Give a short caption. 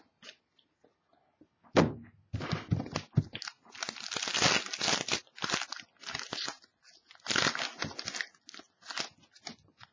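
Trading-card pack wrapper crinkling and tearing as it is ripped open by hand.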